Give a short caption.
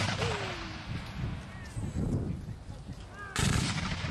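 Two volleys of black-powder muskets fired by a line of infantry.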